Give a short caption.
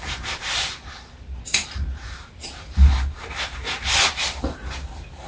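Grooming scissors snipping through a Yorkshire Terrier's coat, in irregular runs of short cuts with a few longer rustles mixed in.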